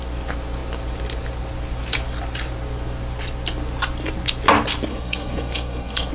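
Close-miked eating: chewing of smoked chicken with wet mouth clicks and smacks as meat is pulled off the bone and fingers are licked, over a steady low hum. One louder click about four and a half seconds in.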